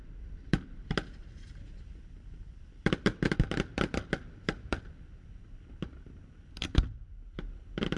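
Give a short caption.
Fireworks display: aerial shells bursting with sharp bangs.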